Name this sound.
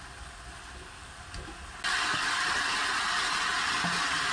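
pouring water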